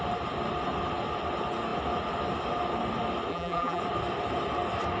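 Steady mechanical running noise, an even rush with a faint constant hum, unchanging throughout.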